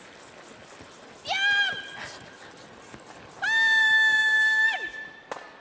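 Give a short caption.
Curling brush sweeping the ice in fast, even strokes ahead of a sliding stone, with a player's shouted sweeping calls.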